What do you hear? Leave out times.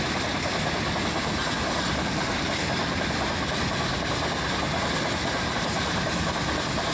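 Freight train passing close by at speed: a WAG-9 electric locomotive.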